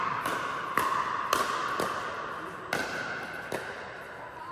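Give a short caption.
Pickleball rallies: paddles striking a hollow plastic pickleball, with the ball bouncing on the court, each sharp pock ringing and echoing around the hall.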